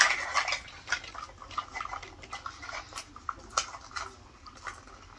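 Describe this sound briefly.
Small plastic packaging crinkling and rustling as hands unwrap a Mini Brands miniature, in several short bursts with a few sharp clicks.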